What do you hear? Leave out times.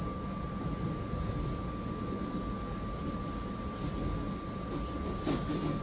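Running noise of a SEPTA electric commuter train heard from inside the cab: a steady rumble of wheels on rail with a constant high whine over it and a few faint clicks.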